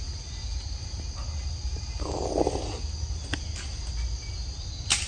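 Steady insect chorus, a continuous shrill drone in two high bands, with a low rumble underneath. A brief rustling noise comes about two seconds in, and a single sharp click near the end.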